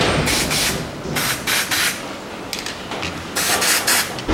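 Aerosol lubricant spray can hissing in several short bursts as it sprays the threaded studs of a front strut's top mount.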